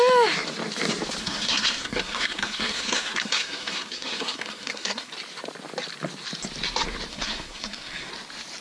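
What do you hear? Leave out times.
Young pigs squealing, with several separate high-pitched calls that rise and fall.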